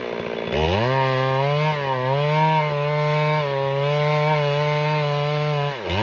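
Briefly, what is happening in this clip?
Stihl MS 382 two-stroke chainsaw ripping lengthwise through a timber beam at high revs. Several times its engine speed drops sharply and climbs straight back up.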